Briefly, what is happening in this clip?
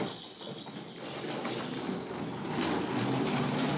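Hard plastic wheels of a toddler's push-along activity walker rolling and rattling over a hardwood floor.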